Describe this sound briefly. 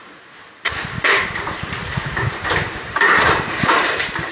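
Hand masonry work: a metal trowel clinking, knocking and scraping against mortar and brick.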